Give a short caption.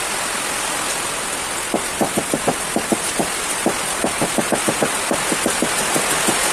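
Green bamboo being cut with a blade.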